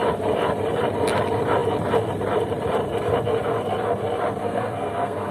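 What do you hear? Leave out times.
Small electric kitchen appliance running steadily, a motor hum with a fine, even rattle.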